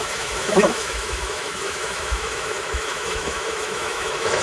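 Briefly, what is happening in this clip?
Chopped vegetables and onions sizzling in hot oil in an Instant Pot on sauté while being stirred.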